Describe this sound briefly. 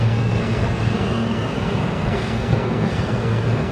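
Stainless-steel New York City subway train running along an underground station platform: a steady loud rumble of wheels on rail with a low hum, a faint high motor whine and light clicking over the rail joints.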